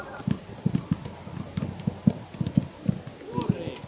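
Footballs being touched and kicked on artificial turf by many players at once: soft, dull thuds at irregular spacing, several a second, with a faint voice in the distance.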